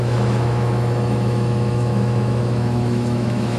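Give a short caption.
A steady low hum with several fixed higher tones layered above it, unchanging throughout, and faint scuffs of movement over it.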